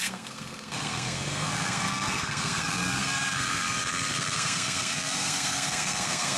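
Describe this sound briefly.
Gas Gas TXT Boy youth trials motorcycle's small two-stroke engine running at low revs as it is ridden over rough ground.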